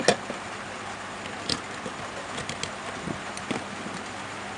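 Small sharp clicks and taps of a bare phone circuit board and metal repair jig being handled on a bench mat, the loudest near the start and a few lighter ones later, over a steady background hiss.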